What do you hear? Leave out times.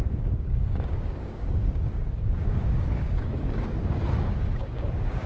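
Wind buffeting the camera microphone in a steady, heavy rush.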